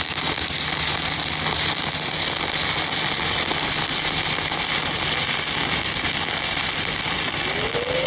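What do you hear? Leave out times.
Stick welding arc from a 6013 electrode at about 115 amps.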